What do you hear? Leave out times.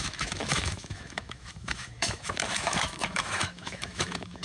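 Handling noise from a blaster-mounted camera rubbing and bumping against dirt, leaves and wire: irregular rustling and scraping with sharp knocks scattered throughout.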